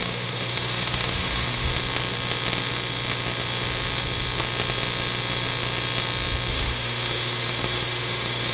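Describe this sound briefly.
AC TIG welding arc on aluminium.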